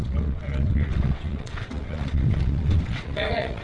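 Boots thudding on a hard floor and the knock and rattle of rifles and gear as a team moves through a building, with brief indistinct voices.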